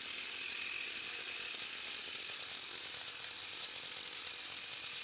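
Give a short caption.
Small electric motors of a motorized Lego Technic material handler running, a steady high-pitched whine that swells and eases several times as the machine works.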